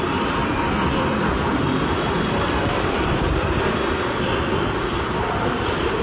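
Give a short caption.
Steady background noise with a faint constant hum and no distinct events.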